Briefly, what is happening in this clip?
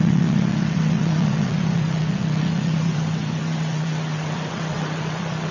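Surf breaking and washing up a sand beach: a steady rushing noise that swells with each wave.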